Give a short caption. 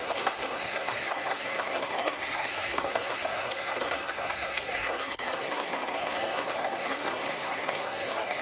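A machine running steadily with a dense, rapid clatter of small clicks.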